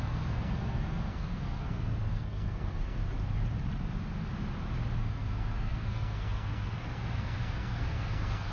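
Steady rumble of a car driving, with a continuous rush of wind noise over it.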